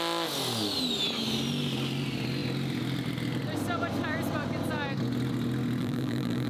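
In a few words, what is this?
race car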